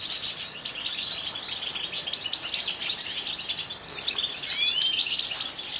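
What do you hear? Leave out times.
A dense chorus of many small aviary finches chirping and twittering without a break, calls overlapping throughout.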